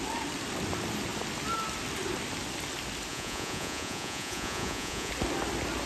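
Heavy rain falling, a steady hiss without a break.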